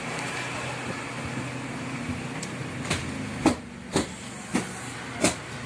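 Steady background traffic noise. In the second half come about six sharp knocks, roughly half a second apart.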